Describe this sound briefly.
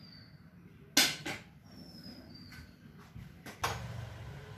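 Kitchen clatter of pans and utensils at a gas stove: a few knocks and clicks.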